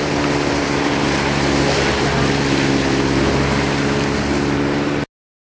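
Motorboat engine running steadily over a rush of wind and water, cut off abruptly near the end.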